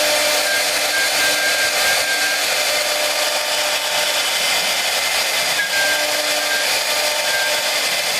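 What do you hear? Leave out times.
Three-spindle CNC wood router with one spindle running at high speed, its bit routing scroll-pattern grooves into a wooden board. It gives a loud, steady whir and cutting hiss, with a low tone and a higher one that come and go.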